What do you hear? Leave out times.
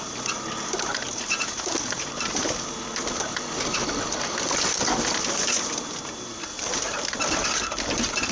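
Road and cabin noise picked up by a dashboard camera in a moving vehicle.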